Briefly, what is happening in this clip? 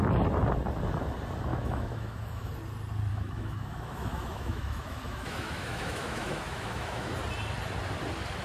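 Steady road and traffic noise heard from the back of a moving motorcycle taxi.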